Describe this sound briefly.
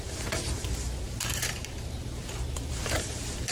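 A long-reach pole pruner working among branches: about half a dozen sharp clicks and snaps.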